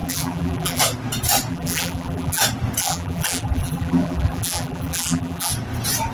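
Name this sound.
knife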